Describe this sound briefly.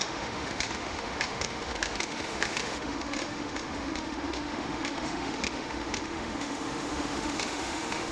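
A pair of British Rail class 37 diesel locomotives running, a steady engine drone under many sharp ticks.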